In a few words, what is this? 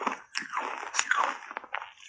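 chewing ice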